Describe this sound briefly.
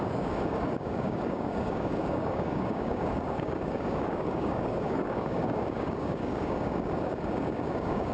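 Steady, loud rush of airflow over a GoPro Hero2 riding on a Multiplex Easystar RC plane in flight, mixed with the drone of the plane's pusher brushless electric motor and small propeller.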